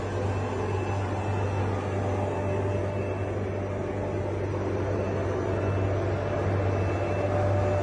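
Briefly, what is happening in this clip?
LPG-5 centrifugal spray dryer running: a steady drone from its fan and atomizer with a constant low hum and a few held tones, and a couple of short bursts of hiss.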